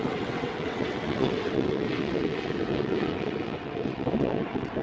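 Steady jet engine noise from a landing Boeing 777-300ER's GE90-115B engines: a loud, even rumble with a high whine on top.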